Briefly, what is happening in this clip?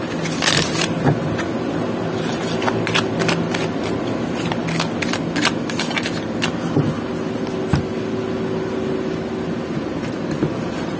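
A deck of oracle cards being shuffled by hand.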